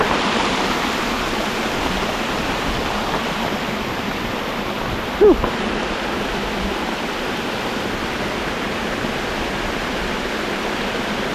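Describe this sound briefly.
Small mountain creek's water running steadily down a long, sloping rock slide, a continuous rushing hiss.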